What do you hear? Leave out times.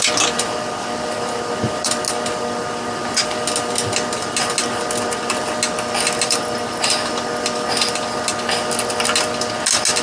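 Scattered light clicks and taps of pliers and small metal parts as a rubber fuel line and inline fuel filter are worked onto a small outboard motor's carburetor.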